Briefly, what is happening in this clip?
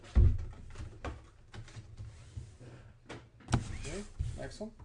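Cardboard boxes and packaging handled on a table.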